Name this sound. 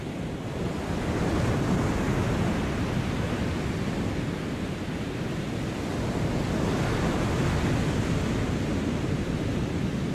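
ocean waves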